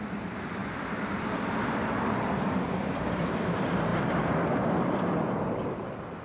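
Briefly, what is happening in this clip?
Road traffic, with diesel engines and tyre noise from lorries and cars moving through a roundabout.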